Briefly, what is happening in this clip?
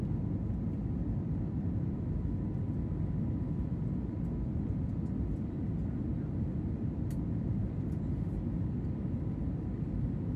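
Jet airliner at takeoff power heard from inside the passenger cabin: a loud, steady deep rush of engine and air noise with a thin, steady high whine over it.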